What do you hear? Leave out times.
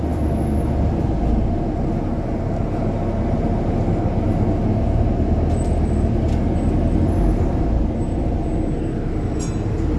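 Steady low rumble of engine and road noise heard from inside a moving London double-decker bus.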